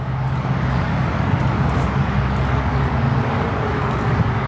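Steady outdoor traffic noise with a low hum, which cuts off suddenly near the end.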